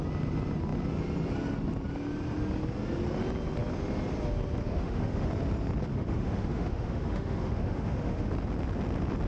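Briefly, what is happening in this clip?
Cobra race car's engine at racing speed, heard from the open cockpit over wind rush on the microphone.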